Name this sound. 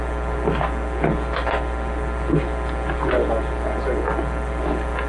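clapping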